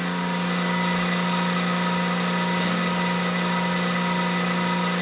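Steady hum of a Datron Neo CNC mill running, a constant low tone with fainter steady higher tones above it.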